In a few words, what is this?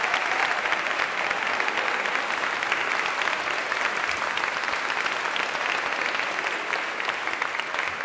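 audience applause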